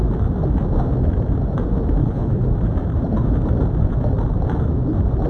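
Steady low rumbling background noise at an even level, with a few faint clicks.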